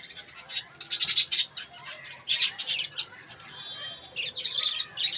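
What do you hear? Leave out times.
A flock of budgerigars and cockatiels chattering and chirping.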